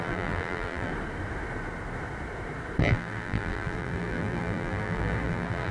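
Steady rushing noise of a paramotor flight heard on the onboard camera, broken about two and a half seconds in by a sharp double knock on or near the camera, with a few faint ticks after it.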